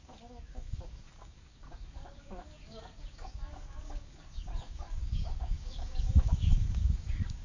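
Chickens clucking while they forage, in many short repeated calls. A low rumble builds up from about halfway through and becomes the loudest sound.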